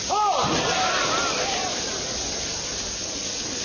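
A single voice calls out briefly over a steady background hiss. It starts about a third of a second in, its pitch rising and falling, and fades out by about two seconds in.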